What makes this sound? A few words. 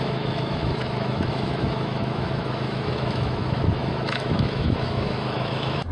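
snowblower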